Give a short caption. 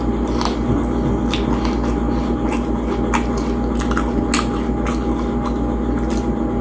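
Close-up chewing and biting of breaded fried chicken wings: soft wet mouth sounds and scattered small clicks as meat is bitten and pulled from the bones, over a steady background hum.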